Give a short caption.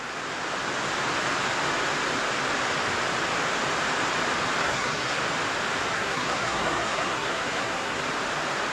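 Heavy rain pouring down on the sheet-metal roof of an indoor riding arena, heard from inside as a steady, even hum.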